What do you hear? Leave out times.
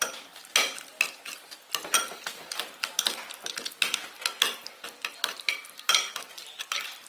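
Pork pieces deep-frying in a wok of hot oil.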